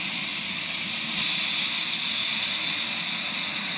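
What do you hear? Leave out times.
Twin-turbine AS365 Dauphin air-ambulance helicopter running on the ground with its rotor turning.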